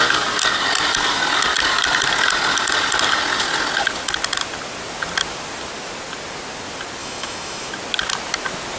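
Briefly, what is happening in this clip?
Honda CR250's 250 cc two-stroke single-cylinder engine running and revving, its pitch rising and falling.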